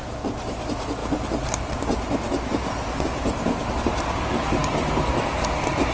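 A coin scraping the scratch-off coating off a lottery ticket in many quick, short strokes, faint.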